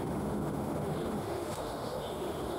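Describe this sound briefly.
Small birds chirping in woodland.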